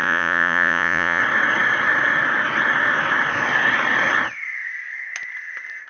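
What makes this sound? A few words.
heating tool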